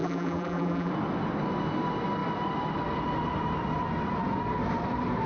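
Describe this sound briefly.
Milan Metro Line 1 train of original Socimi/Stanga cars pulling out and running past.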